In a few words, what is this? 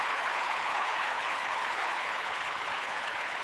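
crowd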